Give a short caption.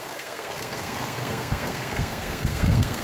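Steady rain falling, with low gusts of wind on the microphone now and then.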